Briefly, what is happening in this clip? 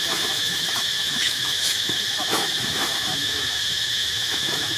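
Steady high-pitched drone of an insect chorus.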